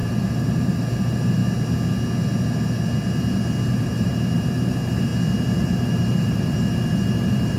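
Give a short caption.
Cabin noise of an Embraer ERJ-140 climbing out after takeoff.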